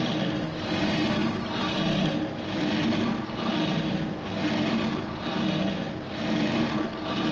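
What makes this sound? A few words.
pen on paper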